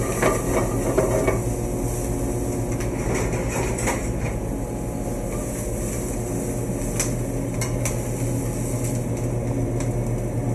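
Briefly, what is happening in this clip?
Metal spoon and pans knocking and clanking against each other in a few sharp, scattered knocks as polenta is served and a sauté pan is handled. Underneath runs the steady low hum of commercial kitchen ventilation.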